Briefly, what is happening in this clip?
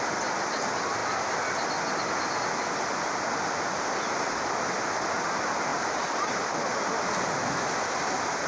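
Steady rush of river water flowing over rocks, an even, unbroken sound.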